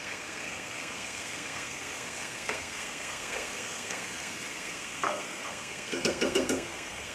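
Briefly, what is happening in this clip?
Chicken sizzling in a hot cast-iron skillet as it is tipped into the oil.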